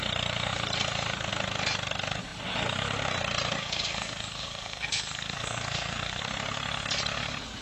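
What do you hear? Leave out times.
Miniature tractor's engine sound running steadily at a low, even pitch while it pulls a cultivator through sand, dipping briefly a few times.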